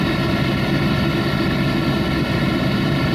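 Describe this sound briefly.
Tractor engine running steadily under load, driving a grain conveyor that is loading corn into railway hopper wagons: a continuous engine drone.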